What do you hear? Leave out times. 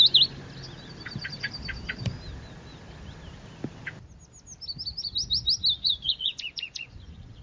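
Willow warbler singing: two phrases of sweet notes that run down the scale.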